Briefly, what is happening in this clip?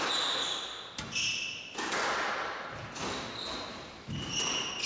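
Squash rally.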